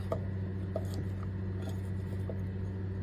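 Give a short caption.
Spoon and hands working in metal cooking pots: scraping and stirring, with a few sharp clinks against the metal, over a steady low hum.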